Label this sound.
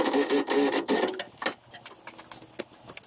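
impact wrench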